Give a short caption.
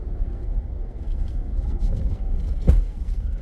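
Inside the cabin of a Jeep Grand Cherokee Trailhawk driving slowly over a rough dirt trail: a steady low rumble of engine and tyres, broken by occasional knocks from the bumpy ground.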